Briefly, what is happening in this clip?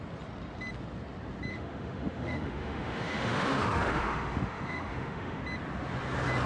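Road traffic.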